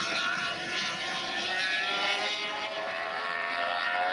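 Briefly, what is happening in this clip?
Racing motorcycle engines at high revs as bikes pass on the track, one after another, their pitch rising and falling as they brake, shift and accelerate.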